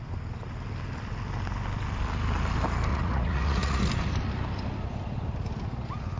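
Wind buffeting the microphone: a steady low rumble with a hiss that swells in the middle and eases off again.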